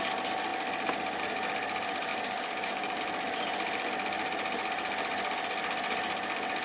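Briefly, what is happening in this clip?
Super 8 film projector running: a steady mechanical whir of the motor and film transport with a constant hum.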